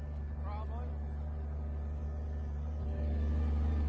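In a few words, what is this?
tractor engine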